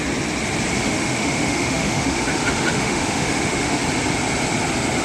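Waterfall rushing across the gorge: a steady, even roar of falling water with no break, and a faint steady high tone above it.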